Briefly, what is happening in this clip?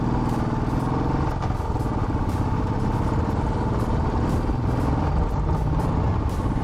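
Royal Enfield Classic 500 single-cylinder motorcycle engine running under way, with a fast, even exhaust pulse.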